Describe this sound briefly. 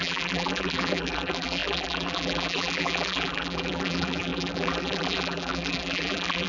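Water from a cast-iron hand pump pouring and trickling into a wooden bucket, a steady splashing.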